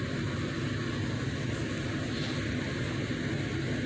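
Steady low hum and hiss inside a car cabin, unchanging throughout.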